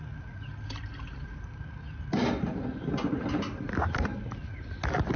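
Phone microphone handling noise as the phone is picked up and carried: a loud rustling burst a little over two seconds in, then several sharp knocks and scrapes near the end, over a faint steady high tone.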